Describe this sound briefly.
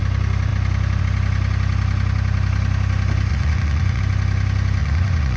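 An engine idling steadily.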